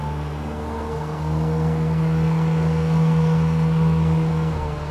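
Powerboat engine of a car-styled Watersports Car boat running under way. Its steady hum climbs in pitch about a second in and eases back down near the end.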